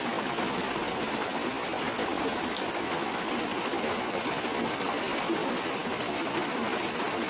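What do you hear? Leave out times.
Steady heavy rain, with many scattered sharp ticks of drops striking clear plastic sheeting as water streams down it.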